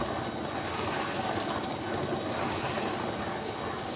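Cycloid Pro epicycloid drawing machine running, its 3D-printed gears and turntable making a steady fast clatter. A short hiss comes back about every one and a half seconds.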